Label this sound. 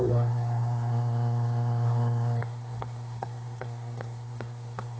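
hum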